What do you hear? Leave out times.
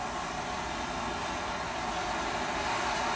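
Handheld gas blowtorch burning with a steady hiss, its flame played over wet oil paint on a canvas.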